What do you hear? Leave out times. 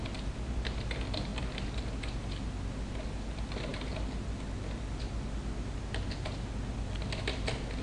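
Computer keyboard being typed on: faint keystrokes in short, irregular bursts with pauses between them.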